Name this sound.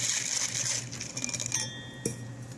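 cocktail shaker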